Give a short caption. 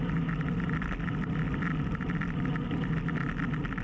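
Steady rush of wind and road noise on a bicycle-mounted action camera's microphone while riding, even and unchanging throughout.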